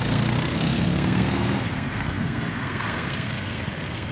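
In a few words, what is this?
motorcycle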